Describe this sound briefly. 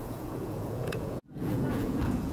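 A flying insect buzzing steadily.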